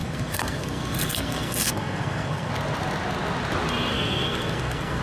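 A sharp click, then two short papery rips as the small cardboard box of an S&B wasabi tube is opened by hand, over a faint steady hum of street traffic.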